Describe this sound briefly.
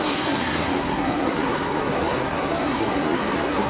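Steady drone of running machinery at an even level.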